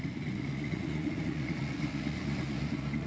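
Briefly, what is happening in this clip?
A V8-swapped Mazda RX-7's 355 V8, with a mild cam, long-tube headers and true dual exhaust, idling steadily with a deep, even exhaust note.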